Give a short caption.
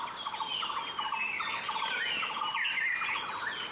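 Forest birdsong: small birds chirping and singing in repeated bursts over a steady, rapidly pulsing background chorus.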